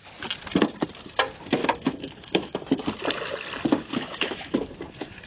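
Water slapping and splashing against the side of a small boat in short, irregular slaps, two or three a second, while a hooked speckled trout thrashes at the surface.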